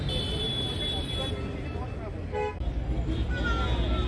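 Busy city road traffic, with engines rumbling low throughout. A short vehicle horn toot comes about two and a half seconds in. A high-pitched steady tone lasts about a second near the start.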